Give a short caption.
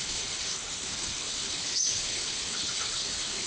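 Outdoor woodland ambience: a steady high-pitched insect drone.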